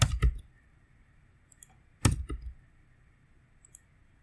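Computer keyboard keystrokes during code editing: a quick run of about four key presses at the start, then one loud tap a little over two seconds in, followed by a couple of lighter ones.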